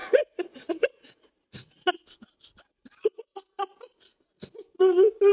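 A man laughing in short, broken bursts, then a held, wavering vocal cry near the end.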